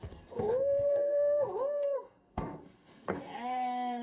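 A woman's long, drawn-out wordless exclamation, high and held with a brief wobble in the middle, then a lower 'ohh' that falls in pitch near the end. There is a single thump between the two.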